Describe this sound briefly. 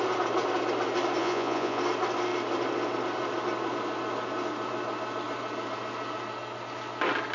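Metal lathe parting off a spinning steel bar with a cut-off blade at a raised feed rate: the cut sings with a steady, resonant ringing tone over the lathe motor's hum. This is the chuck-and-bar resonance the machinist is trying to feed through.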